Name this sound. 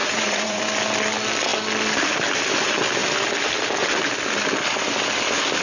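vacuum cleaner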